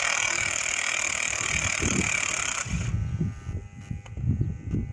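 Cordless impact wrench running on a lug nut in a steady rattling buzz that cuts off suddenly about three seconds in, followed by low knocks and handling noise at the wheel.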